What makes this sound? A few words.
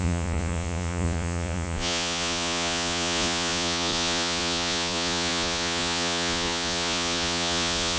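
rushing water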